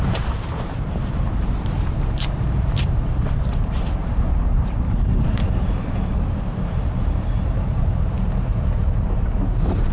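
A truck engine running steadily, with a few light clicks over it.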